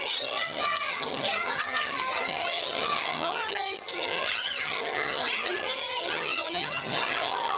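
A group of children talking and calling out over one another, many high voices overlapping without a break, with a brief lull about halfway through.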